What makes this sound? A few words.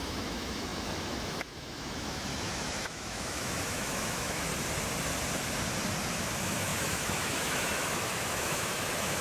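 waterfall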